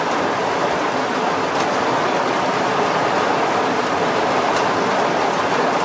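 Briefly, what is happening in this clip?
Steady, heavy-sounding rainfall: a dense even hiss with individual drops ticking here and there.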